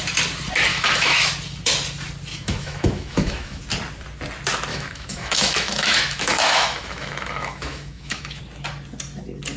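Scattered knocks and scuffs of plastic Tupperware lids and a flat mop being picked up and set down on a hardwood floor, with footsteps. The loudest comes about six seconds in.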